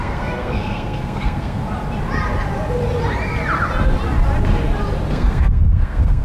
Nova Gorica, Slovenija, Ledinska Šola - Otroci Zapuščajo Igrišče
Nova Gorica, Slovenia, 9 June